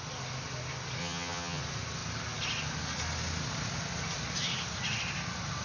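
Low, steady hum of a vehicle on the road, growing slightly louder as it approaches. A few short bird calls sound over it about halfway through and near the end.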